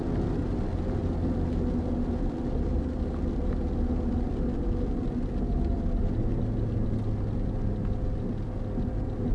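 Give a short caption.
Steady engine and tyre noise heard inside a motorhome's cab as it drives along a wet motorway exit ramp, mostly a low rumble with a faint steady drone above it.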